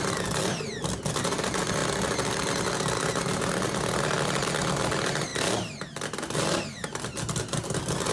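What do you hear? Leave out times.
Supercharged V8 of a drag boat idling with a loud, choppy lope.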